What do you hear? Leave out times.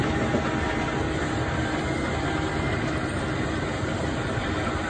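Massey Ferguson tractor engine running steadily under load while it drives an FAE MTM/HP 225 multifunction head, whose rotor grinds through the ground to stabilise the soil. A steady, dense machine noise throughout.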